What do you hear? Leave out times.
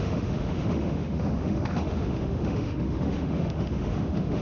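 Steady wind rumble on the microphone mixed with road and tyre noise from a car driving at speed on a highway.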